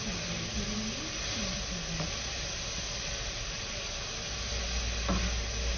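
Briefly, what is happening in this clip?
Shredded cabbage and carrot sizzling in hot oil in a stainless steel pot as they are stirred with a wooden spatula: a steady frying hiss.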